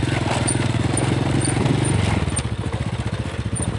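Small motorcycle engine running steadily at low riding speed, easing off a little about two seconds in. Short high chirps repeat faintly above it.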